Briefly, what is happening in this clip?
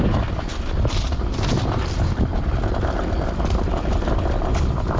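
Electric mountain bike descending a dirt forest trail at speed: a heavy wind rumble on the handlebar camera's microphone, with tyre noise and frequent sharp rattles and clicks from the bike over the rough ground.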